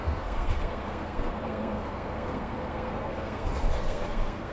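Mercedes-Benz Travego coach driving on the road, heard from the driver's seat: a steady low rumble of engine and road noise, with a few louder low bumps about half a second in and again near the end.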